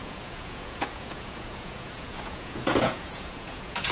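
Handling sounds of cardstock, a metal die and scissors on a craft mat: a faint tap about a second in, a louder rustle and clatter just before three seconds, and a sharp click near the end as the scissors come to the card's corner.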